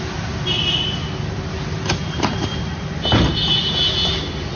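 Steady low hum of road traffic around a roadside food stall, with two sharp knocks about two and a half and three and a half seconds in, the second the louder.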